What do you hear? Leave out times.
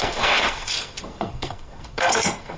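Scattered wooden knocks and clatter of things being handled and set down.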